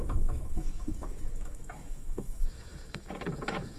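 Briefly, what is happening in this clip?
Irregular metallic clicks, knocks and clanks from hand tools and metal parts as a John Deere riding mower's deck is reassembled and its new deck belt is worked onto the pulleys.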